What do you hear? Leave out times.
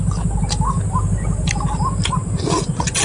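Close-up eating sounds of rice noodles being picked up and slurped by hand.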